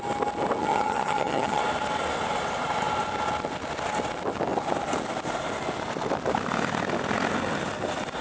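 Electric tram passing close by and moving off, with a steady whine over the rumble of its wheels on the rails; the whine fades out about halfway through, leaving a general rumble.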